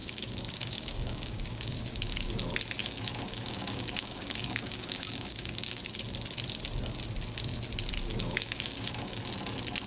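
Water running across a tiled balcony surface and trickling through the slots of its edge drainage profile into the gutter: a steady splashing with many small drips and spatters.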